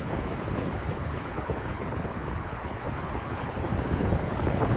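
Wind buffeting the microphone over the steady wash of ocean surf breaking on the shore.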